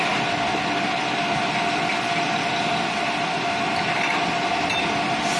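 Shimabara Railway diesel railcar idling at a station, a steady engine hum with a constant tone. Two faint clicks about four seconds in.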